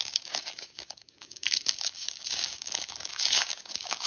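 Foil trading-card pack wrapper being torn open and crinkled by hand as the cards are pulled out, an irregular run of crackling that is loudest a little past the middle.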